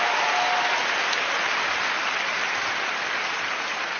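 Audience applauding steadily, the clapping slowly dying down.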